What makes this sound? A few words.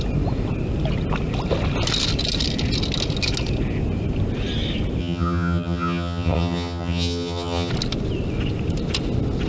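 fish splashing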